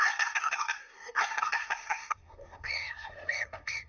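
High-pitched laughing in quick, repeated bursts. About two seconds in it cuts to shrieking and laughing in arched calls about twice a second, over a steady low rumble.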